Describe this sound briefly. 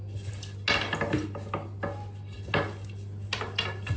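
A long wooden rolling pin (oklava) rolling out pide dough on a silicone mat on the counter.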